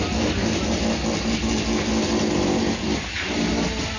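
A motor running steadily with a low hum.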